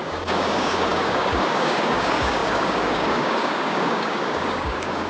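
Steady rushing of a wide, fast-flowing river current.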